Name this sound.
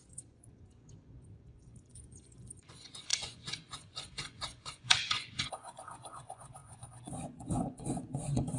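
scrub brush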